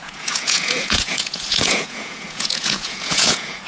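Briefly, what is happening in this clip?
A knife cutting through the opened hide and flesh along the back of a sambar deer carcass, heard as irregular short scraping strokes.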